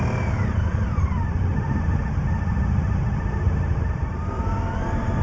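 Motorcycle engines running at low speed in a group, a steady low rumble. One engine's pitch climbs right at the start, holds for about a second and falls back about a second in; another climbs again near the end.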